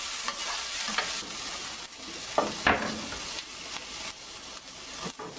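Diced yellow onion sizzling in hot oil in a stainless steel skillet over medium heat, stirred with a wooden spatula. A few scrapes and knocks of the spatula on the pan come through, the loudest about two and a half seconds in.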